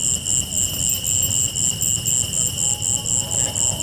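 Crickets chirping: a high, pulsing chirp about four times a second over a steady, lower high-pitched trill.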